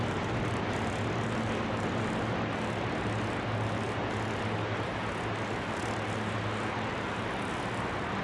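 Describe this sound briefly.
Narrow-gauge 2-6-2 steam locomotive and its excursion train running: a loud, steady mechanical rumble and hiss.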